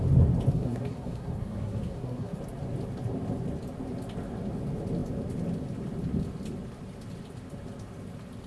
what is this
Sound effects > Natural elements and explosions
Tempesta, Tormenta, Storm
Gravació de tempesta a Coín, Màlaga. Gravación de tormenta en Coín, Málaga. Storm recording on Coín, Malaga.
field-recording, nature, rain, rainstorm, strom, thunder, weather